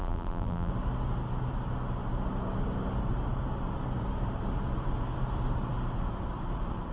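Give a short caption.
Car driving at steady speed, heard from inside the cabin.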